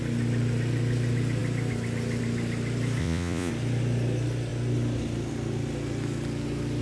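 Steady low hum of an idling engine, with a faint rapid high ticking trill starting about half a second in and lasting about three seconds.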